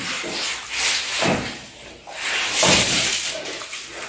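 Hands squishing and mixing rice with egg curry on steel plates, in several irregular wet bursts, with chewing mouth sounds.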